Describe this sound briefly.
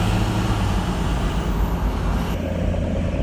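Car engine and road noise heard from inside the cabin while driving.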